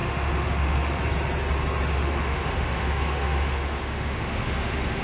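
Steady low rumble of heavy trucks running, with an even hiss above it.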